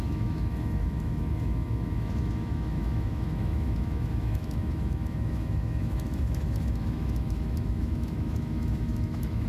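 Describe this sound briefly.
A jet airliner's turbofan engines at takeoff thrust, heard from inside the cabin: a loud, steady rumble with a set of steady whining engine tones, through the takeoff roll and into the climb.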